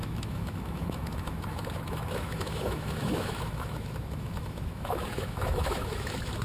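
A person wading through shallow water, feet sloshing and splashing with each step, loudest a little before the end. A single sharp click sounds about half a second in.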